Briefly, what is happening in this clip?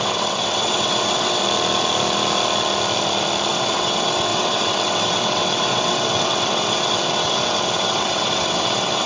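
Sewing machine running steadily, its needle stitching fast for free-hand embroidery.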